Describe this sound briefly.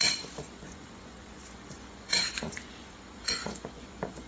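Metal spoon clinking and scraping against a plate while scooping cabbage rice.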